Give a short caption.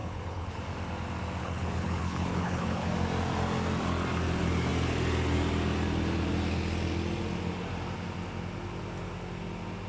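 Diesel engine of a loaded Hino three-axle truck labouring up a steep climb.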